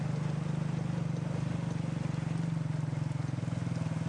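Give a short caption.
Suzuki King Quad 300 ATV's single-cylinder engine running steadily under load as it churns through deep mud and water.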